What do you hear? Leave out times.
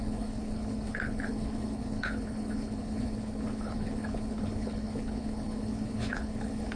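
Dachshund puppies eating dry kibble: scattered crunches, clicks and knocks at the bowls.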